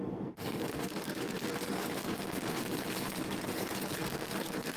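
Plastic bag of dry egg noodles crinkling steadily as it is handled and tipped to pour the noodles out, starting about half a second in.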